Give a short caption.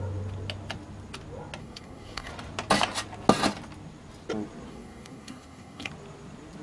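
Small clicks and handling noises of tools and component leads on a circuit board during soldering work.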